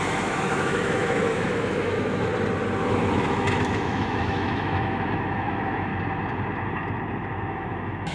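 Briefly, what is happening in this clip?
Massey Ferguson 385 tractor's diesel engine running steadily while it drives a 60-blade rotavator tilling the soil.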